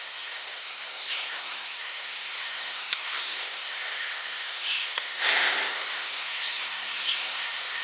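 Steady outdoor background hiss with a few faint, short, high chirps that slide downward in pitch, scattered through, and one somewhat louder call about five and a half seconds in.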